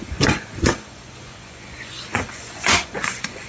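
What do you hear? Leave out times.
Short scattered rustles and light knocks of handling: a small cloth being shaken out and rubbed over a plastic toy baby doll to dry it.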